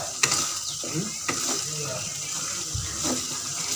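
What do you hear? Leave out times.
Chili sambal paste sizzling as it fries in oil in an aluminium wok.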